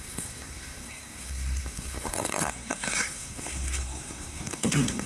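Small metal barrel-bolt latches on the wooden cabinet doors of a food cart being worked by hand. A quick run of rattling clicks comes about two seconds in, and a single sharp clack, the loudest sound, about four and a half seconds in.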